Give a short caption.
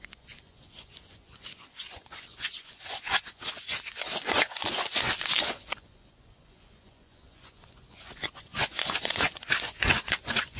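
Glossy slime being squished and pulled by hand.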